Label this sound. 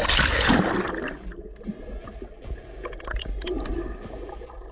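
water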